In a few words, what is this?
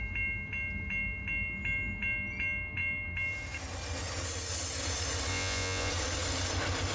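train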